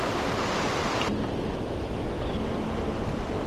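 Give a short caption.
Ocean surf breaking and washing up a sandy shore, with wind on the microphone.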